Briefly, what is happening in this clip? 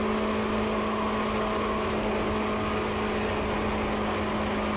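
Interior running sound of a Seibu 2000 series field-chopper-controlled electric train, heard in the motor car: a steady hum from the traction motors and gearing over the rumble of wheels on rail, the hum's pitch drifting only slightly.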